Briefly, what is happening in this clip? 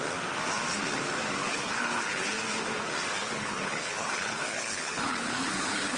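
Several motocross motorcycles revving hard together, their engine notes rising and falling as they accelerate through the ruts.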